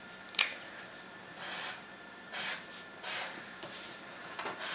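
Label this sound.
marker pen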